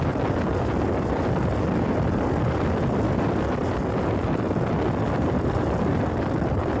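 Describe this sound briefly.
Motorboat running at speed: a steady mix of engine noise, water rushing along the hull and wind on the microphone.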